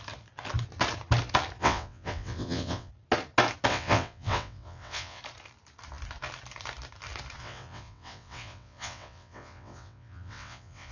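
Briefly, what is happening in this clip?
Clear plastic packaging bag and film wrapping crinkling and rustling in irregular crackles as hands handle it and open it up.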